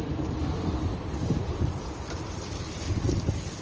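Wind buffeting the microphone, a low, gusty rumble that rises and falls.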